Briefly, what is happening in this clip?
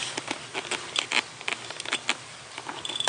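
Soft rustling and scattered small clicks of close handling around a fleece blanket.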